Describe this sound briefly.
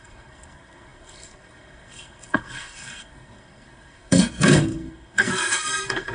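A kitchen knife cutting through a boiled whole chicken.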